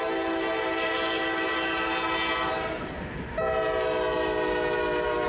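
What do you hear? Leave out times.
Diesel locomotive horn on a CSX freight train blowing a series of long blasts as the train approaches and passes.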